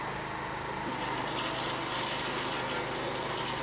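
Electric countertop blender running steadily, its motor whirring as it blends a fresh fruit smoothie.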